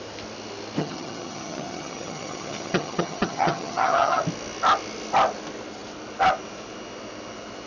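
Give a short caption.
A quick run of sharp knocks on a wooden front door.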